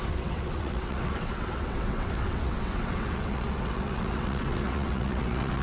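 HGV's diesel engine running steadily at low speed while the lorry manoeuvres, heard from inside the cab as a continuous low drone that grows a little louder near the end.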